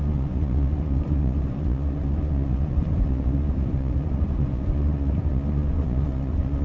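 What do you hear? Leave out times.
Steady road and engine noise of a semi-truck driving at highway speed, heard inside the cab: a constant low rumble with a steady hum.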